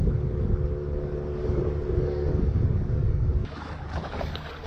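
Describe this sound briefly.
Motorised wooden longboat under way: a steady engine hum with water rushing past the hull.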